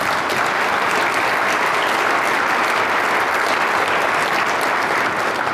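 Large audience applauding in a steady round of clapping that fades away near the end.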